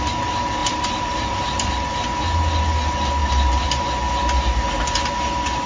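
Kaleido M10 Sniper Pro electric coffee roaster running steadily, its motor and fan giving a hum, a hiss and a thin high whine, with a low rumble swelling through the middle. Sparse sharp pops of beans cracking come every second or so: the tail end of first crack.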